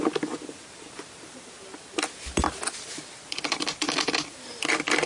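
Handling noise of a blue plastic remodel electrical box held against drywall: taps and clicks, a dull knock about halfway through, then quick runs of scratching strokes as a pencil traces the box's outline on the wall.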